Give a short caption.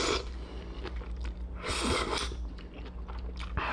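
Close-up eating sounds.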